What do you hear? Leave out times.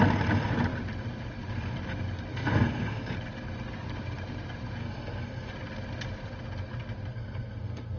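Wood lathe turning a cherry bowl blank while a gouge cuts it: a loud rough cutting noise in spells, with brief breaks where the tool comes off the wood, over the lathe motor's steady hum.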